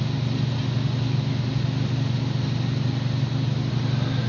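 Room tone: a steady low hum with faint hiss, unchanging throughout.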